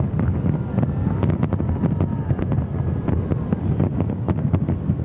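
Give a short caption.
Strong wind buffeting the microphone: a steady low rumble with scattered crackles.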